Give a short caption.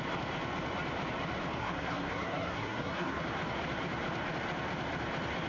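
A line of diesel locomotives idling.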